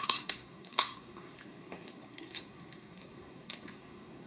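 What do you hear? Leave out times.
Snow crab leg shells being snipped with kitchen scissors and cracked open.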